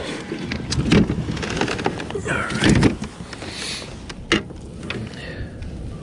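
A few scattered knocks and thumps of handling on a fishing boat, the loudest about three seconds in, with a brief voice sound alongside it and a low steady rumble underneath.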